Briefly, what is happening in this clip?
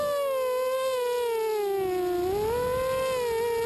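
Brushless motors and propellers of an ImmersionRC Vortex FPV racing quadcopter whining, heard from on board.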